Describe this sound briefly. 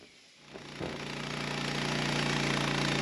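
A few sharp knocks.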